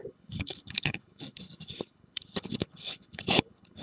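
Hands rubbing and handling the plastic casing of a Dell Inspiron N7010 laptop: a series of short, irregular scratching and scuffing sounds.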